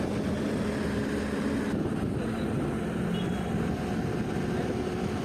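Mobile crane's diesel engine running steadily, an even low drone.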